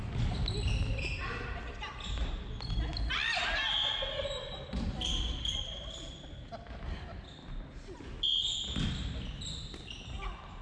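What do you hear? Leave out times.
Rackets hitting a family-badminton shuttlecock back and forth in a doubles rally, a string of short knocks echoing in a large gym hall, mixed with players' voices calling out.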